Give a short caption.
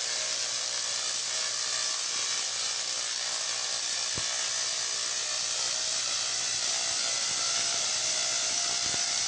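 Microwave-oven-transformer-powered spark-gap Tesla coil running.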